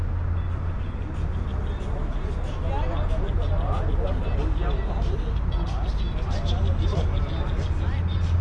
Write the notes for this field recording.
walk along almost empty streets with new building - future castle - growing on the left side, crossing the bridge, earrings and microphone wires have their own ways, Sonopoetic paths Berlin